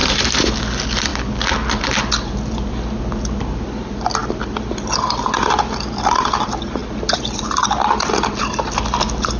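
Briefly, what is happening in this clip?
Crushed ice being crunched and chewed close to the microphone.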